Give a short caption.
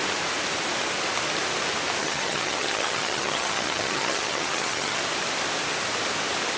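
Steady rain falling onto a shallow mountain stream: an even hiss of drops pattering on the water over the stream's flow.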